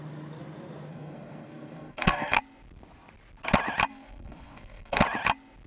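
A steady low hum, then three camera-shutter clicks about a second and a half apart, each a short sharp click-and-snap, used as the transition sound between still photos.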